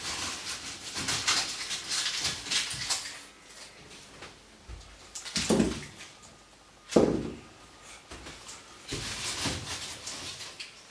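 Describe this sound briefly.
Rummaging in a refrigerator: long stretches of rustling, with sharp knocks and thuds as items are handled and onions are set down on a wooden counter.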